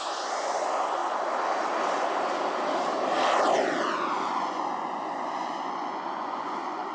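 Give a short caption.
Jet engine of a large radio-controlled model Canadair CT-114 Tutor, running loud with a high whine.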